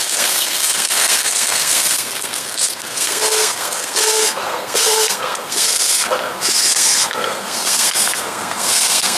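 Inflatable sleeping pad being blown up by mouth through its valve: a breathy hiss of air with each breath, about one a second, starting about three seconds in.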